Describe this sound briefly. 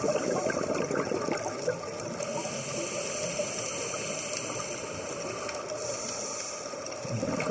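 Scuba diver breathing through a regulator underwater.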